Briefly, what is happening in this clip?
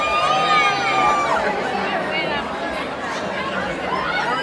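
Party crowd in a hall chattering over one another.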